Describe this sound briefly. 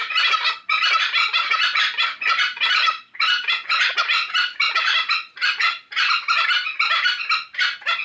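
Green junglefowl giving its breeding-season call: a dense, continuous chatter of rapid high call notes with only brief breaks.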